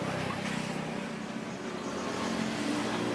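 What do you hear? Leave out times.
Engines of passing road vehicles running in the background, rising and falling in pitch, with faint voices at times.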